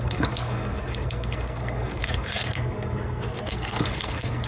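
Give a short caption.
Paper and card rustling and crinkling as hands handle a handmade junk journal and its paper inserts, with many small taps and clicks.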